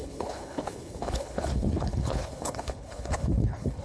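Footsteps of a hiker walking on a mountain trail, irregular steps over a low rumble, louder in the middle.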